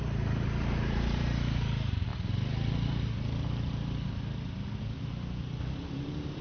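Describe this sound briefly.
A motorcycle passes close by.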